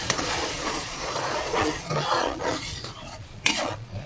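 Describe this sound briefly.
Hot sugar syrup sizzling and bubbling in semolina roasted in oil in a metal kadai.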